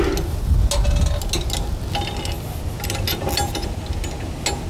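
Metal clinks and rattles of a steel coil spring being handled and hooked onto a drum mower's steel spring assembly, with a louder clank near the end.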